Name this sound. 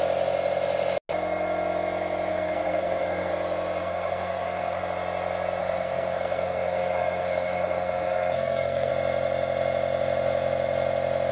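air compressor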